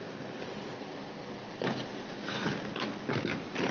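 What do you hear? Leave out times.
Paper and cardboard packaging handled by hand.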